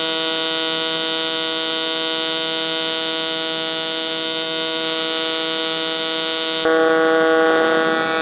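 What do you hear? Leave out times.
AC TIG welding arc on aluminum, set to 200 amps at 171 Hz, giving a steady high-pitched buzz over a hiss.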